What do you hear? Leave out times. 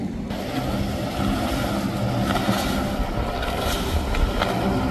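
Motorboat engines running across several short cut-together clips.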